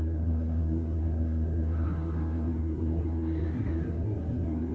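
Jet airliner cabin noise in flight, heard from a window seat beside the engine: a loud, steady drone with a deep hum underneath.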